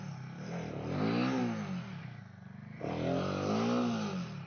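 Royal Enfield Himalayan 450's single-cylinder engine revved hard in two surges, pitch climbing and falling each time, the second about three seconds in. The rear tyre is spinning in loose dirt without grip as the bike fails to climb out of a ditch.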